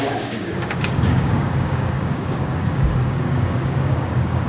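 A brief rip of paper being torn from a wall right at the start, then a steady low hum with a faint click about half a second in.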